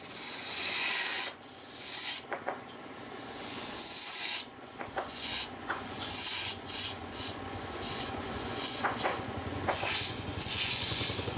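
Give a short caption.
Wood being cut or sanded on a spinning lathe.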